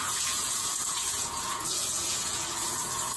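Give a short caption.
Water running steadily from a handheld shower head, spraying onto a small dog's wet coat and splashing on the tiled floor as the dog is rinsed.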